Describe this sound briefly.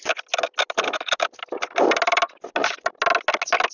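Claw hammer knocking open the metal clips on a plywood shipping crate: a quick, irregular series of metallic taps and clacks, some with a short ring.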